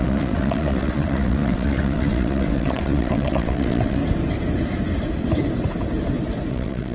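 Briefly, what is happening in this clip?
A locomotive-hauled train pulling away, its low rumble fading steadily as it moves off into the distance.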